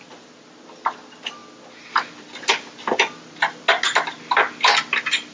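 Small cleaning brush flicking and scrubbing over a serger's metal stitch plate and looper parts to clear out lint: a series of short, irregular scratchy ticks, coming closer together in the second half.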